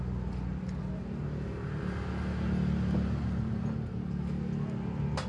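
Steady low engine hum from a running motor vehicle, with a single sharp click near the end.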